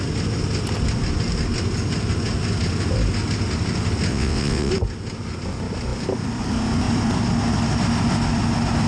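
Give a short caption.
New Holland CX8040 combine harvester running hard while harvesting wheat.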